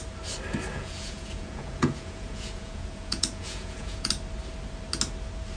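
Several faint computer mouse clicks, scattered and some in quick pairs, over a faint steady hum.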